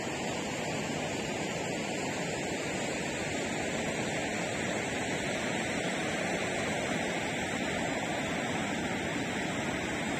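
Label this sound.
river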